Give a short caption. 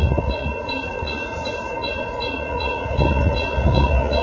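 The last cars of a freight train clatter past.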